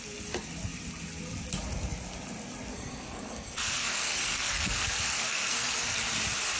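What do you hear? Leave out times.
Sliced beef, shrimp and salmon sizzling on a tabletop electric grill pan.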